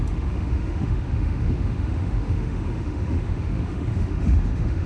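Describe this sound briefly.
Car driving along a snow-covered, slushy road, heard from inside the cabin: a steady low rumble of engine and tyres.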